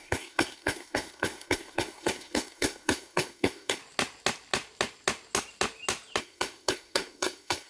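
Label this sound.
stick knocking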